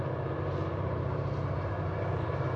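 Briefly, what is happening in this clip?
Three diesel freight locomotives working under load, hauling a long loaded train: a loud, steady, heavy engine drone.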